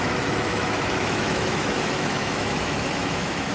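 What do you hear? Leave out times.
John Deere 4045T four-cylinder turbocharged diesel in an Atlas Copco QA58 generator running steadily.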